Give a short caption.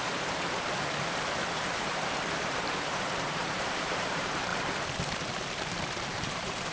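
White water of a rocky river: shallow rapids rushing over stones in a steady, dense rush.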